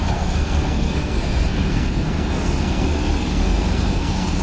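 Concrete mixer truck's diesel engine running steadily, a loud, even low rumble.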